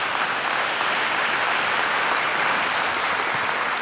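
Audience applauding, fairly faint, building in the first second and slowly fading out near the end.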